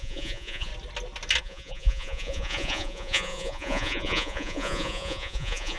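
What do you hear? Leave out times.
Seawater sloshing and bubbling around an action camera held just under the surface.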